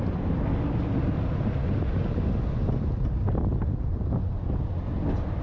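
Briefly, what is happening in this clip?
Dodge RAM 3500 pickup driving along a rough dirt track: a steady low engine and tyre rumble, with wind buffeting the hood-mounted camera microphone and a few short knocks from the rutted ground.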